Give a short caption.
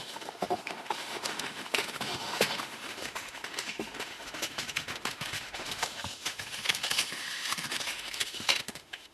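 Footsteps crunching on dry forest ground, with dead twigs and branches crackling and snapping as firewood is gathered by hand.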